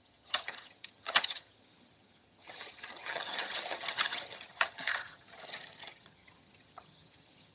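Gravel crunching and scraping as a toy front-end loader's bucket digs and scoops it, with sharp clicks of stones knocking on the toy. A couple of single clicks come first, then a longer scraping scoop starts near the three-second mark and lasts about two seconds.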